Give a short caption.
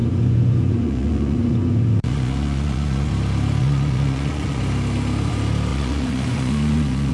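Turbocharged engine of a Mazda MX-5 running on its first run, idling with repeated throttle blips that make the pitch rise and fall.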